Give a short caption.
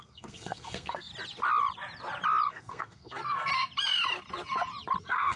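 Filipino native chickens clucking.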